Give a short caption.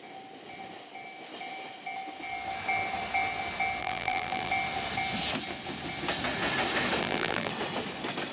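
Freight wagon wheels clattering hard over the rail joints at a level crossing as a train of tank wagons rushes past.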